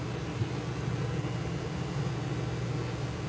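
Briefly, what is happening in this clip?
Steady low mechanical hum from the grooming van's equipment.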